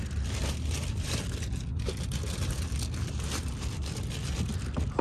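Clear plastic protective wrap on new car seats crinkling and rustling as it is handled, a dense crackle of small clicks, with a sharper knock near the end.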